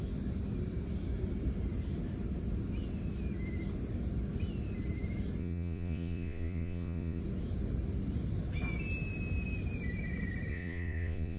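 Outdoor ambience: a steady low rumble with wild birds calling, three short falling calls a second or two apart, then one longer call about eight and a half seconds in. Faint rapid high ticking sounds now and then.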